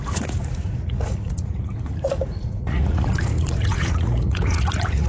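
Water trickling and splashing in small bursts as a pair of mute swans dip their heads under the surface to feed and lift them out dripping, over a steady low rumble. A short soft note sounds about two seconds in.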